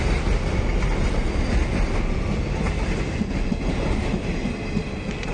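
Covered car-carrier wagons of a freight train rolling past at close range, the wheels on the rails giving a heavy steady rumble with a thin high ring over it. The noise eases slightly near the end as the guard's brake van at the tail goes by.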